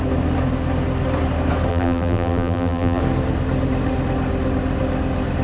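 Diesel engine of heavy construction machinery running steadily at an even speed, a constant hum with no change in pitch or level.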